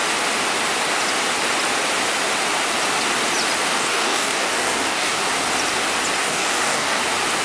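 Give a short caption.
Steady rushing of flowing water, an even hiss that does not let up.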